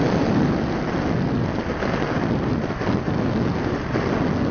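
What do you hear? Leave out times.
Steady rush of wind over the onboard camera's microphone on a Quanum Observer model plane, gliding with its motor throttled off.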